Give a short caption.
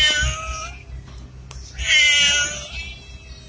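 Domestic cat meowing over and over.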